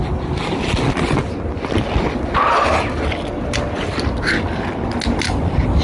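Scraping and sharp clicks of handling against a wooden floor, with a louder rustling scrape about two and a half seconds in.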